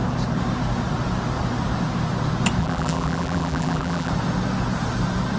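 Steady low machinery hum with a few pitches held unchanging, with a few faint clicks of metal parts and tools being handled.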